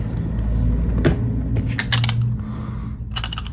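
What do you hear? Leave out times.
Handling noise and a few sharp clicks as acrylic paint is squeezed from a flip-cap tube onto a gel plate.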